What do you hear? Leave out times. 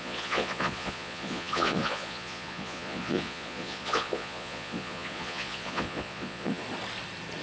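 Rowboat moving along a slow river: scattered soft splashes and knocks from the oars at irregular intervals.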